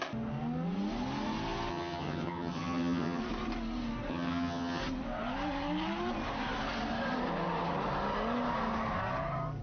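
Drift car being driven sideways: the engine revs rising and falling again and again through the slides, over the hiss and squeal of skidding tyres.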